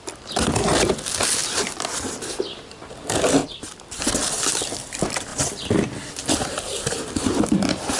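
Cardboard shipping box being opened by hand: flaps pulled back and cardboard and packing rustling, tearing and scraping in irregular bursts, with a sharp knock about half a second in.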